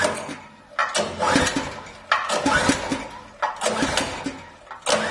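Small petrol donkey engine being pull-started by its recoil cord: about five pulls, each a sharp burst of the engine turning over that fades away without settling into a steady run.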